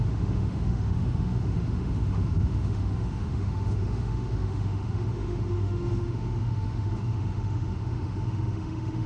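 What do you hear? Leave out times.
Inside an airliner cabin, the steady low rumble of a Boeing 757's jet engines, with a faint hum that dips a little in pitch and comes back up.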